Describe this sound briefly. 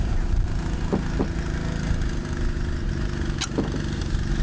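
An engine running steadily with a low hum, with several sharp clicks and knocks over it.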